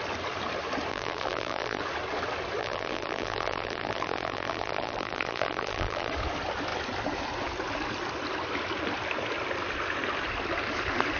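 Shallow clear stream water running and trickling over stones into a small pool, a steady even rush.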